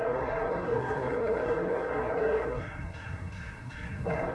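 Air horn of an approaching BNSF freight locomotive sounding a long chord blast, breaking off a little under three seconds in and starting again a second and a half later, over the low rumble of the train. Two long blasts like these open the long-long-short-long warning for a grade crossing.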